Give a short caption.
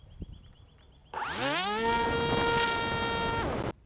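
Brushless electric motor and propeller of a TBS Caipirinha FPV flying wing.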